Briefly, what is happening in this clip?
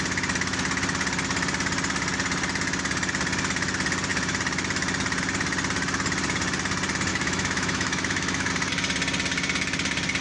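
Engines of a water-well drilling rig and its engine-driven mud pump running steadily while drilling, with a rapid, even beat.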